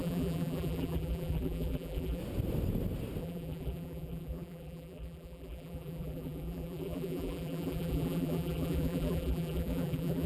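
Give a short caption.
Wind rushing over the helmet-camera microphone during an engine-out paramotor glide, with no motor running.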